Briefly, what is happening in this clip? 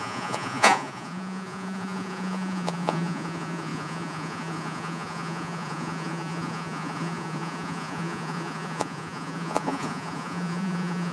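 Ford F550 wrecker's 6.0-litre Power Stroke diesel idling while its hydraulics fold up the wheel-lift and raise the boom, the engine note rising briefly a few times as the controls are worked. Occasional metal clanks come through.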